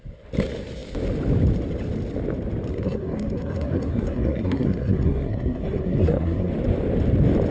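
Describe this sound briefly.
Off-road mountainboard rolling fast down a rough grass track: a steady rumble of its tyres over the turf mixed with wind buffeting the microphone.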